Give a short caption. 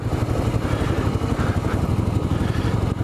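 Kawasaki KLR650's single-cylinder engine running steadily as the bike rides a dirt trail into a creek.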